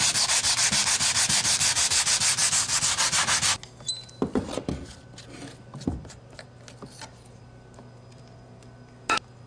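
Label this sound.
sandpaper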